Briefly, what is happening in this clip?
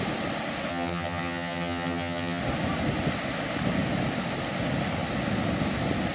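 A small waterfall of river water pouring through a gap in an earthen bank into a pool, rushing steadily.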